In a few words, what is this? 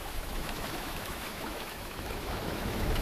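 water on hull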